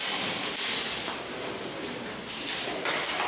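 Paper rustling in several bursts as ballot papers are taken from the box and opened by hand, with a sharp click about half a second in. A short dull thump at the very start is the loudest sound.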